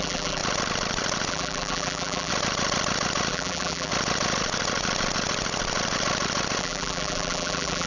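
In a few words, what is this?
model engine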